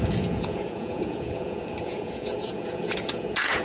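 Scissors snipping through patterned scrapbook paper glued over a row of wooden clothespins, with quiet cutting and handling sounds and one sharp clack about three and a half seconds in.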